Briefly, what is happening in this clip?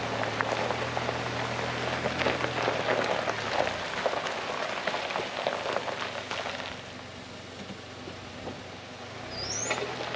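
Pickup truck rolling slowly along a gravel road, tyres crackling and crunching over the stones above the low hum of its 2.7 L turbo engine.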